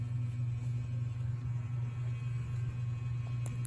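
Steady low hum, with one sharp click right at the end.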